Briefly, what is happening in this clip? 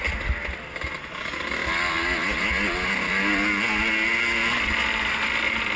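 Motocross bike engine, recorded onboard, revving up and falling off again and again as the rider accelerates and backs off around a dirt track.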